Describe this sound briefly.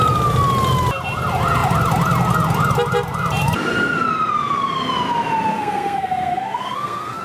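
Emergency-vehicle siren wailing, rising and falling slowly.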